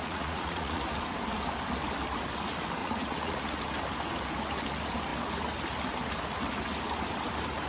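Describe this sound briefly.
Shallow rocky creek flowing over and between stones: a steady, even rush of running water.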